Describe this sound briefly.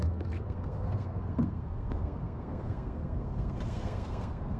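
Water rushing steadily from a garden hose spray nozzle into a plastic bucket, whipping car-wash soap into foam.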